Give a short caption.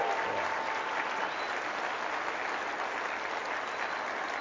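An audience applauding steadily.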